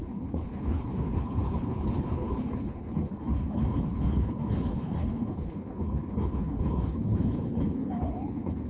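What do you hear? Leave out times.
Light rail tram running past at street level.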